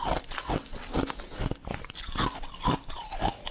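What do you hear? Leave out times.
Crunching of slushy shaved ice being bitten and chewed close to a clip-on microphone.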